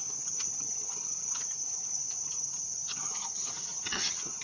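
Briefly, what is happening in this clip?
Steady high-pitched drone of insects such as crickets, with scattered sharp clinks and knocks of spoons against plates.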